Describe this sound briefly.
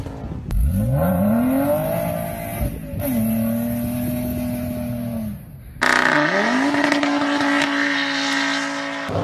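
Audi quattro cars' engines revving up and down again and again as they slide and spin on snow.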